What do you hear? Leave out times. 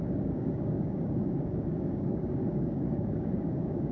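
Steady cabin noise of a jet airliner in cruise: a constant drone of engine and airflow, heard from a window seat.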